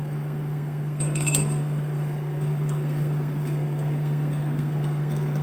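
Steady low hum, with a faint glassy clink about a second in from a glass dropper and test tube being handled, then a few softer ticks.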